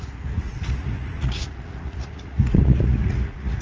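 Outdoor ambience with a gusty low rumble, typical of wind buffeting the microphone, swelling about three seconds in, and a few faint light clicks.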